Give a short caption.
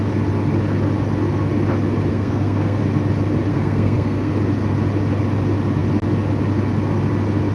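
Steady low mechanical hum of a running appliance.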